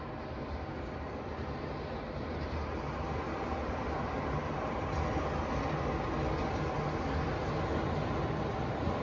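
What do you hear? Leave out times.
A snowplow truck running along the snowy street.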